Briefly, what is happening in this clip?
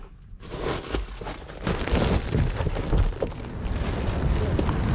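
Clear plastic wrapping crinkling and rustling as a plastic-wrapped bundle is handled right against the microphone, with scattered sharp crackles and small knocks.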